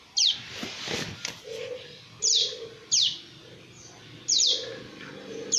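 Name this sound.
prinia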